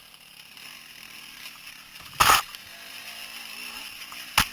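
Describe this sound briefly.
Dirt bike engines running at trail speed on singletrack, the revs rising and falling, heard from on a moving bike. A few sharp knocks from the trail.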